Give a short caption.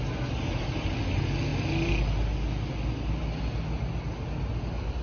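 Steady rumble of road traffic with vehicle horns tooting briefly now and then.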